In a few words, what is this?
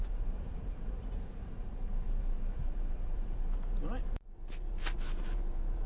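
motorhome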